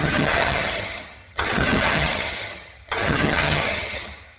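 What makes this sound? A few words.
pull starter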